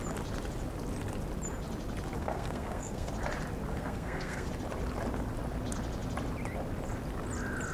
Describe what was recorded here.
cracking ice-sheets, voices of promenaders, the city, the country & me: february 12, 2012